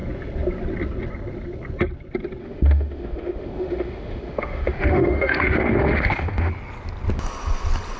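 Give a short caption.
Splashing and gurgling of a person going into a river to dive; the sound turns dull and muffled, as heard underwater.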